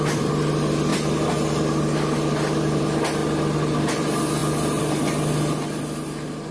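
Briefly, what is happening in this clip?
Two LHB passenger trains running side by side at speed, heard from the open door of one coach: a loud, steady rolling noise of wheels on rails and rushing air, with a constant low hum.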